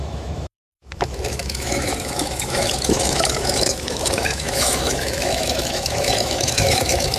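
Meat grinder running, grinding venison into hamburger, starting about half a second in and continuing steadily with many small clicks.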